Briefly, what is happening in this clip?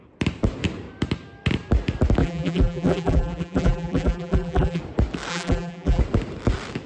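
Firework barrage.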